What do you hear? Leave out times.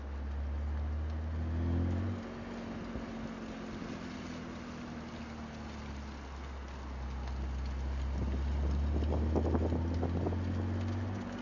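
BMW exhaust heard right at the tailpipes while the car drives with a manual gearbox: the engine note climbs slowly under acceleration and drops sharply a few times as gears are changed.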